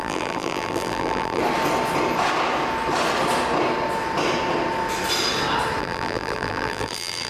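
Liquid packaging machine of the vertical form-fill-seal type running, with steady mechanical noise, repeated knocks and clicks, and a constant high whine.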